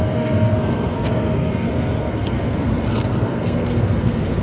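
Steady road and engine noise of a moving car, heard from inside the cabin, strongest at the low end.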